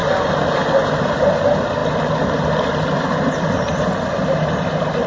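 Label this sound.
motorboat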